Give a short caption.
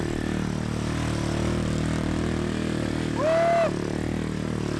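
A sport quad bike (ATV) engine running hard at fairly steady revs as the quad spins on a dirt track.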